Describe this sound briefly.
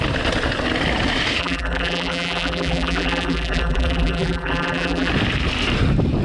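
Mountain bike running fast down a rough trail: tyres and bike rattling over stones and roots, with a few sharper knocks, under steady wind rushing over the microphone.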